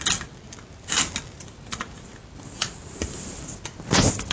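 Light clicks and taps of plastic LEGO pieces being handled as a toy van is moved about, with one louder knock about four seconds in.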